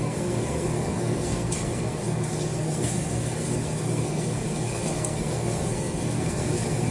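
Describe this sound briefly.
A steady low hum runs throughout, with scattered small clicks and knocks from fish and ice being packed into a cooler.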